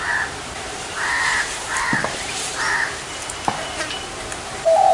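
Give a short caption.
Crows cawing: a string of single harsh caws.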